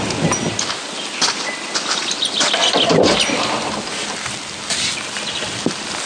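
Outdoor ambience with scattered faint bird chirps. About two and a half seconds in comes one short, louder animal call, and near the end a single sharp knock.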